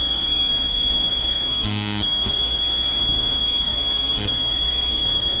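A faint, steady high-pitched whine, with a short buzz about one and a half seconds in.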